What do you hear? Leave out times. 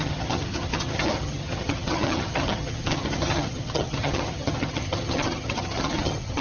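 Steady rain in a night thunderstorm, with many close drops pattering and a low rumble underneath.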